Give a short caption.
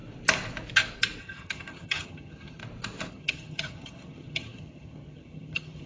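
Scattered small metal clicks and ticks as a screwdriver turns and tightens the screws of a cooling-fan bracket in the analyzer's chassis.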